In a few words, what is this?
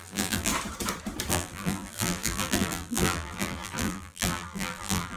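dog claws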